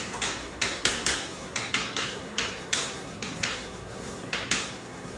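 Chalk writing on a chalkboard: short, sharp scratching and tapping strokes in an irregular run, about three a second.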